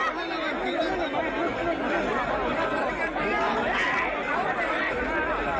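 A packed crowd talking and calling out at once, many voices overlapping into a continuous loud babble.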